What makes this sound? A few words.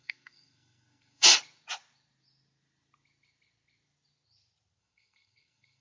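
chainsaw bar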